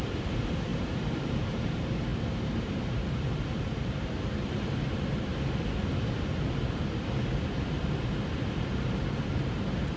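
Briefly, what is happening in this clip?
Steady road and wind noise inside the cabin of a BMW M140i cruising at over 200 km/h and slowing, with no engine revving heard.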